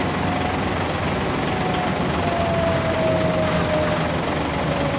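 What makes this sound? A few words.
crane engine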